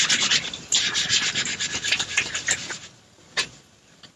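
A hand scrubbing a Chalk Couture silkscreen transfer against a cleaning pad to clean the chalk paste off it: rapid scratchy back-and-forth rubbing strokes. They stop about three seconds in and start again near the end.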